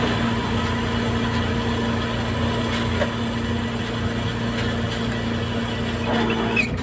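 Fishing boat's deck machinery running: a steady hum and hiss over the throb of the vessel's engine, dying away near the end.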